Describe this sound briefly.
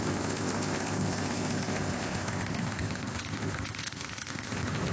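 Motorcycle engine running as it rides through traffic, its note rising and falling several times with the throttle, over steady wind and road noise.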